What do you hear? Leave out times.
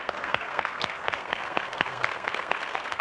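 Audience applauding: a dense, steady wash of many hands clapping.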